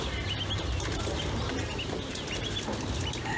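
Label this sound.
duckling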